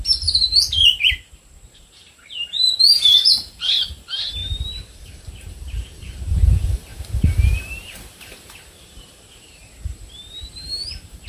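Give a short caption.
Oriental magpie-robins singing.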